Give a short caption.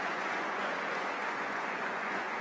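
An audience applauding steadily, a dense even clapping that holds at one level throughout.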